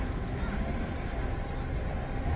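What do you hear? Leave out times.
City bus diesel engines running as the buses move off and approach, a steady low rumble throughout.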